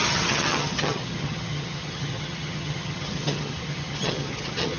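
Packing-line machinery running steadily: a Sims case sealer and its roller conveyor, under a constant mechanical din. A burst of hiss comes at the start and another about three seconds in.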